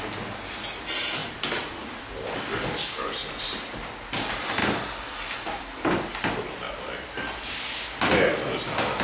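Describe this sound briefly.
Scattered knocks and rustles of people moving about and handling things close to the microphone, with faint voices.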